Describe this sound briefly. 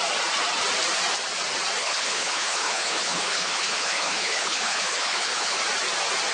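Heavy rain pouring steadily onto forest foliage, a dense, even hiss.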